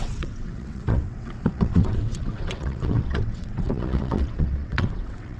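Small waves slapping against the hull of a bass boat, with wind buffeting the microphone as a steady low rumble. A run of irregular knocks and slaps comes between about one and five seconds in.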